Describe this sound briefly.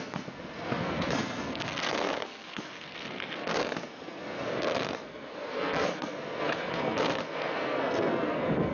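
Fireworks display.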